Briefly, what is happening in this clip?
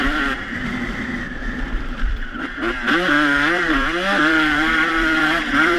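Two-stroke dirt bike engine at speed, its pitch climbing and dropping again and again as the rider works the throttle and shifts through the gears.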